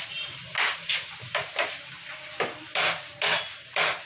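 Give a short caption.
Carrom striker flicked hard across a carrom board again and again, giving about a dozen sharp, irregularly spaced clacks as it is struck and knocks against the board's wooden frame.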